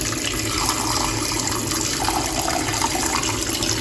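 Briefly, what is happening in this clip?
Kitchen tap running into a cooking pot full of raw pork, the water splashing over the meat as it is rinsed. The flow is steady.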